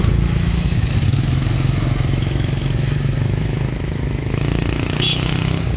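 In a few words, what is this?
engine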